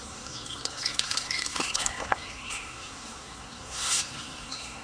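Small birds singing, with repeated short high chirps throughout. A few light clicks of handling come in the first half. About four seconds in there is a short slurp as water is drunk straight from a Sawyer squeeze filter.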